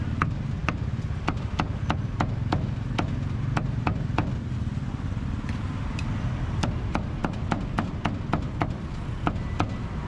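A cleaver chopping cooked meat on a chopping block: a run of sharp, irregular chops, two or three a second, with a pause of a second or two midway, over a steady low rumble.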